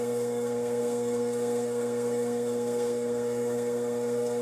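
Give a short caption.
Electric potter's wheel motor running with a steady hum.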